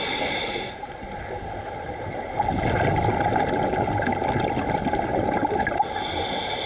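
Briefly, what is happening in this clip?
Scuba diver breathing through a demand regulator, heard underwater through a camera housing: a short hissing inhale.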